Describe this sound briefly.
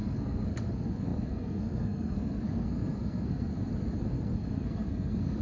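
Steady cabin noise of an Airbus A320neo on approach: airflow and its Pratt & Whitney geared turbofan engines make a low, even noise heard from a window seat over the wing.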